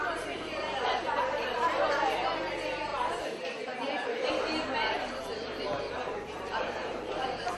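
Speech only: several people talking at once, with no clear single speaker.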